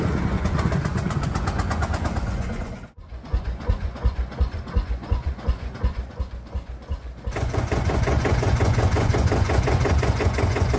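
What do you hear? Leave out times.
Lanz Bulldog tractors' single-cylinder two-stroke hot-bulb engines chugging with a steady, even beat as they drive past.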